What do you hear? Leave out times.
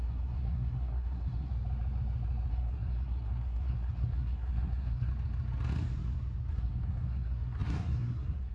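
2019 Indian Springfield Dark Horse's Thunder Stroke 111 V-twin idling through a Rinehart aftermarket exhaust.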